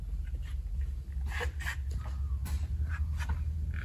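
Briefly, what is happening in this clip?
Steady low hum of a large room, with faint scattered rustles and clicks.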